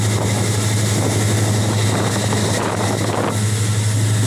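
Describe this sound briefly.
Diesel locomotive engine running under way, a strong steady low drone heard close up from the locomotive's side, with rail and wind noise.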